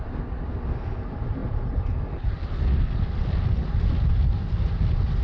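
Wind buffeting the microphone of a bike-mounted camera while cycling: a low rumble that grows louder toward the end.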